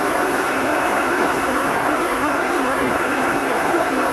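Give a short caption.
Electric heat gun running steadily, its fan blowing hot air onto wax-coated canvas. The sound is an even rush of air and motor with no change in level.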